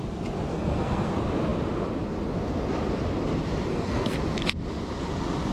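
Ocean surf washing up the beach, with wind buffeting the microphone. A couple of brief sharp clicks about four seconds in come from the pull tab of an aluminium drink can being opened.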